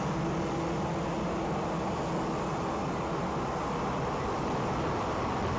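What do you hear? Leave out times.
Steady loud jet aircraft noise on an airport apron, a dense rush with a whine.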